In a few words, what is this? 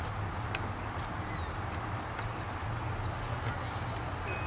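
bird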